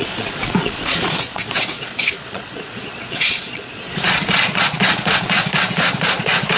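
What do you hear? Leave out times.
Miniature live-steam locomotive running light on blocks with its wheels off the rails.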